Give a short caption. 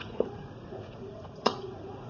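A person biting kernels off an ear of corn on the cob and chewing, with several sharp short clicks between soft mouth sounds.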